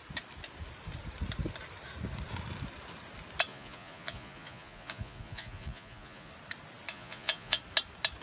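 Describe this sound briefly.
Raw chicken pieces sizzling on a wire mesh over an open fire.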